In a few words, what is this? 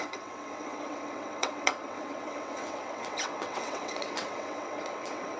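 van engine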